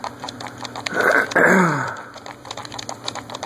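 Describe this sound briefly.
Low steady hum of running ceiling fans in the room under a fast, even ticking.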